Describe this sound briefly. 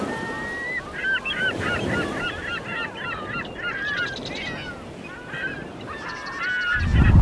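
A flock of birds calling: many short, overlapping calls over a low rushing noise.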